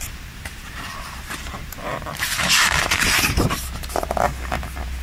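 Paper pages of a picture book being turned: a soft papery swish about two and a half seconds in, with a smaller rustle a little later.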